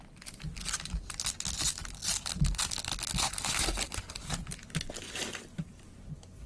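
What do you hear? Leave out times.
Foil trading-card pack wrapper being torn open and crinkled by gloved hands.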